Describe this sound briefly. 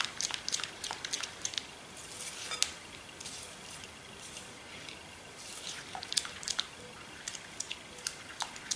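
Silicone spatula stirring a thick melted-chocolate mixture in a glass bowl.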